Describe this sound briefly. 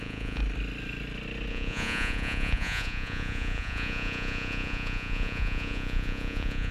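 KTM dirt bike engine running steadily as the bike rides along, its pitch rising and falling a little with the throttle, with heavy wind rumble on the helmet camera's microphone.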